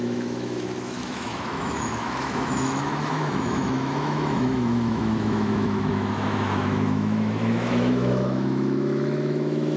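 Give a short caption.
McLaren 650S twin-turbo V8 through an Akrapovic exhaust, driving and accelerating. The note dips early on.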